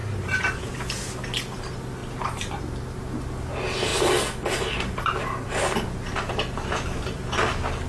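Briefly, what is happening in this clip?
Utensils clinking and scraping against a yellow aluminium ramen pot and a small metal bowl, with chewing between the clinks.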